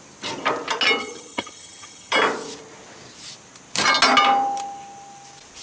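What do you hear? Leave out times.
Steel bar knocking against the power take-off shaft housing on a Massey Harris 30 tractor: about nine sharp metal clanks at uneven intervals.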